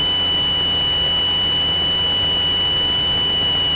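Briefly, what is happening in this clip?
High electrical whine from the Cessna 172's alternator, heard through the cockpit intercom audio. Its pitch follows engine speed, easing down in small steps as power is reduced on final approach.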